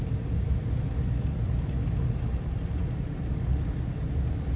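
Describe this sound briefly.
Cabin noise inside a moving Toyota van: a steady low engine and road rumble.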